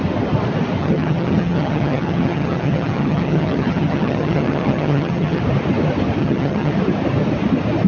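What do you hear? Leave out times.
Flooded river rushing past in a fast, muddy torrent: a loud, steady churning roar of water.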